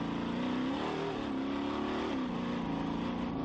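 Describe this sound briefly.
A 560-horsepower modified Jeep YJ race truck's engine running hard through Dynomax race bullet mufflers, heard on board, its pitch rising and falling again and again as the throttle opens and lifts.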